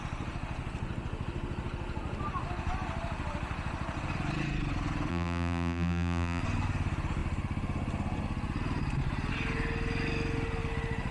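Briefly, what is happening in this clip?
Jawa motorcycle engine running at low, steady revs while ridden slowly.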